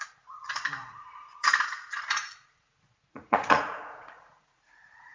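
Metal clinks and clanks of hand tools working the pipe fittings at a split-type air conditioner's outdoor-unit service valves: several quick clinks, then one louder clank with a short ring about three seconds in.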